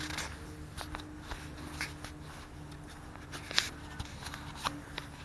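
Footsteps on a concrete walkway: a series of soft scuffs and taps, about two a second, over a faint low steady hum.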